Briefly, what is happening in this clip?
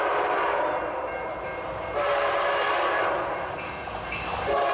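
Locomotive air horn sounding a loud, steady chord in three long blasts that run into one another.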